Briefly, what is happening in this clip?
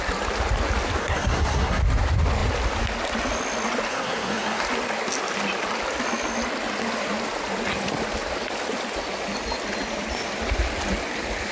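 Shoalhaven River water flowing steadily over and between granite stones, an even rushing with scattered small splashes and drips.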